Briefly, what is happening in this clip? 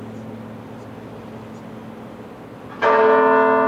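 Halliburton Tower's bell tolling slowly.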